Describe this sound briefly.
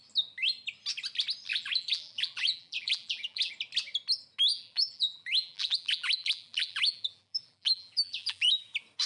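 Fantail singing.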